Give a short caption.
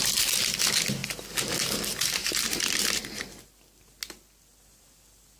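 Thin red wrapping paper and brown paper around a pack of firecrackers being torn open and crumpled by hand, a continuous crinkling and tearing.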